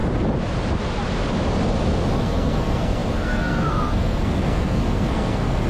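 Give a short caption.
Strong, steady wind buffeting the microphone over the rush of open sea, heard from a moving ferry.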